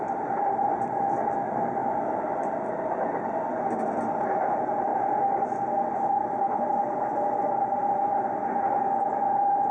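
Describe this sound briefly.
Chuo Line commuter train running at speed, heard inside the passenger car: a continuous rumble of the wheels on the rails with a steady whine over it.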